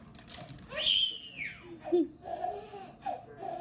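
A baby laughing: a loud high squeal about a second in, then a string of short, quick laughs.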